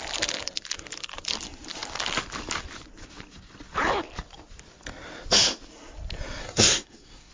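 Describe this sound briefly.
Dirt and gravel crunching and crackling.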